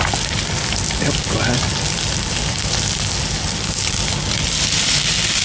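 Breaded walleye fillets sizzling in very hot butter in a skillet, a steady hiss that grows louder near the end, over a low steady rumble.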